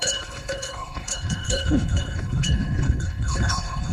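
Many livestock bells on a moving flock of sheep, clanking irregularly at several different pitches. A low rumble joins them about one and a half seconds in.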